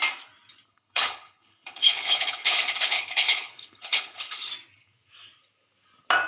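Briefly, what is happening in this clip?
Stainless steel tumblers and utensils clinking and clattering against each other and the wire dish rack as they are handled and pulled out by hand.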